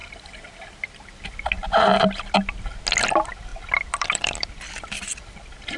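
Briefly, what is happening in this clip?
Water bubbling and gurgling, heard from just below the surface, in three bunches of crackly splashing.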